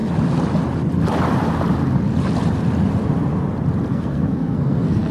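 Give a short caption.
Passenger ship KM Labobar's engines running at the quay before departure: a steady low rumble.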